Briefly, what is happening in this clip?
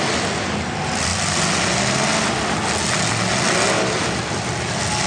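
Several demolition derby cars' engines revving hard, their pitch rising and falling again and again as the cars push against each other, echoing in an indoor arena.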